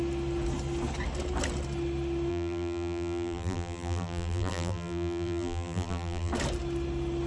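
Kubota KX080 excavator's diesel engine and hydraulics running steadily under load, heard from inside the cab, with a steady higher whine that keeps cutting in and out as the controls are worked. A few sharp cracks come about one and a half, four and a half and six and a half seconds in.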